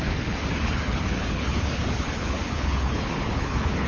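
Steady city street traffic: cars driving on a wet road, an even hiss with a low rumble underneath.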